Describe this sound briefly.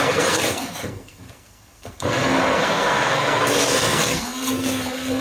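Small electric blender run in three bursts, switched off between them, blending a sauce of tomatoes, basil and ricotta. In the last and longest burst the motor settles into a steady whine.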